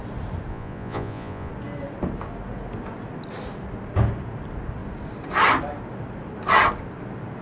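Hand knife being stroked on a small hand-held sharpening block: short strokes that start about three and a half seconds in and repeat roughly once a second.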